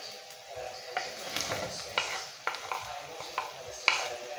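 Wooden spoon scraping and knocking against a frying pan, in short strokes about two a second. The loudest knocks come near the end.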